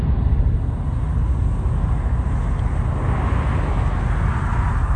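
Steady low rumble of distant road traffic, with a swell in the middle tones starting about three seconds in.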